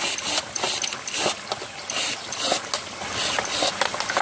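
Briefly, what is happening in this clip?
Clear plastic water bottle crackling and clicking as it is worked by hand, irregular sharp clicks, over the steady rush of a small stream cascade.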